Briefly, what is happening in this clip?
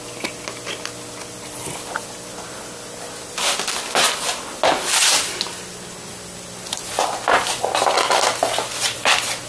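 A cat biting and crunching a dry whole wheat cracker.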